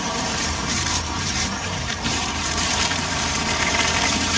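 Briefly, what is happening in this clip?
String trimmer running steadily as it cuts through tall grass and weeds, its motor note holding fairly even.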